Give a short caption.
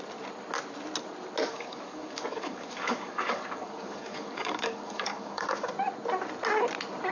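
Scattered clicks, knocks and rattles of hands and tools working loose plastic connectors and parts in a car engine bay, with a few short bursts from a cordless ratchet.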